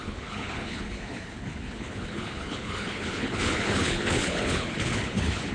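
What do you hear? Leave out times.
Freight train's high-sided trash cars rolling past close by, steel wheels clacking rhythmically over the rail joints.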